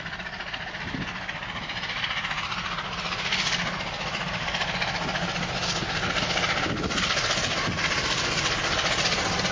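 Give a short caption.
Victorian Railways R-class 4-6-4 and K-class 2-8-0 steam locomotives working a train past at speed, a loud steady mix of exhaust and wheels on the rails.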